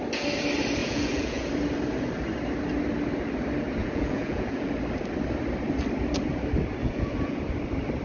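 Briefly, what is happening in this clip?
Commuter train coaches rolling past at speed: a steady rumble of wheels clattering over the rails, with several brief surges of high hissing from the wheels.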